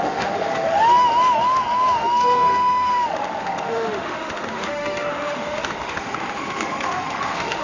Cheering in a baseball setting
clapping, cheering, crowd, baseball, sports, applause, ballpark